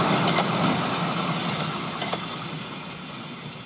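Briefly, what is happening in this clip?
10¼-inch gauge miniature railway train running away along the track, its wheels rumbling on the rails with a few faint clicks, fading steadily into the distance.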